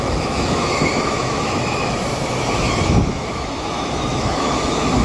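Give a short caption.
JR Freight EF210 electric locomotive hauling a long train of Koki container flatcars passing through at speed, a loud rush of motors, wheels and rails.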